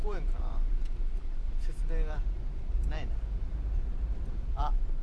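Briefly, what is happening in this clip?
Steady low rumble of a camper van driving along a wet road, with short stretches of a voice talking over it.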